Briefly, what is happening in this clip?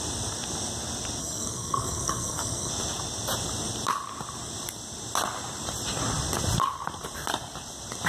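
Pickleball rally: sharp pocks of paddles striking a hard plastic pickleball and the ball bouncing on concrete. A few scattered hits come early.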